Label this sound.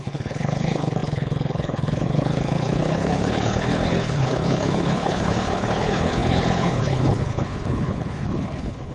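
motorcycle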